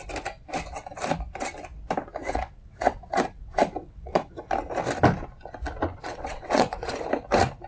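Hard plastic parts of a Hasbro Millennium Falcon toy being handled, clicking and rattling in a quick irregular series, several clicks a second, with short scraping rubs between them.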